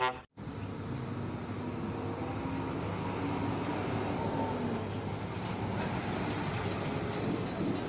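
A brief pitched tone that cuts off abruptly about half a second in, then the steady rumble of a heavy diesel truck's engine and road noise.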